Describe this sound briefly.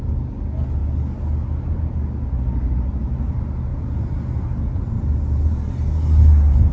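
Car interior road noise while driving: a steady low rumble of engine and tyres heard through the closed cabin.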